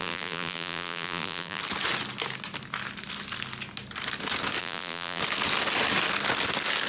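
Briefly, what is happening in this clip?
Crinkling of small clear plastic zip-lock bags of diamond painting drills and loose plastic wrap as they are picked up and shuffled by hand.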